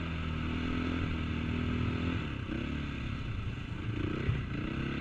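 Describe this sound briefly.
KTM 450cc single-cylinder four-stroke motocross engine under varying throttle, revving up and easing off as it pulls through soft sand, heard from a helmet-mounted camera.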